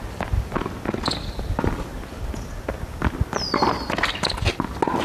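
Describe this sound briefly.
Tennis rally on an outdoor hard court: quick footsteps and shoe scuffs with sharp knocks of the ball off racket strings and court.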